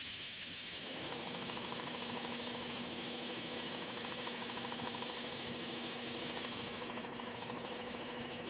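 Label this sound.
compressed air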